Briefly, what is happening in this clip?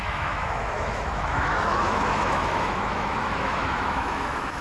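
Car road noise heard from inside the moving cabin: a steady low rumble of tyres and engine.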